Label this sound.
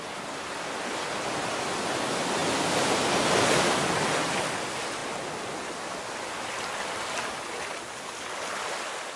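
ocean waves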